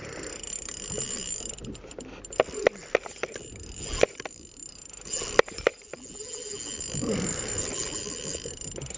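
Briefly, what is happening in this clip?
Fishing reel being wound in, its mechanism clicking, with scattered knocks.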